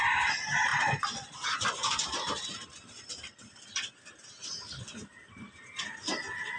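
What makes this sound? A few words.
rooster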